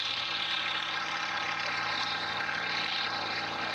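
Helio Courier light aircraft's piston engine and propeller at takeoff power as it climbs out, a steady drone with a constant engine tone.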